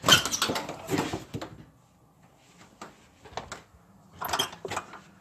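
Footsteps and shoe scuffs on a hard floor, coming in irregular bursts with sharp clicks, and a quiet spell about one and a half seconds in.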